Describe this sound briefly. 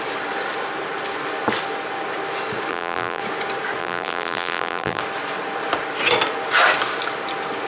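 16-gauge sheet steel being bent and worked in a bench vise: scattered metallic clanks.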